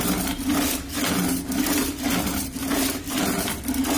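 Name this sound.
butter churn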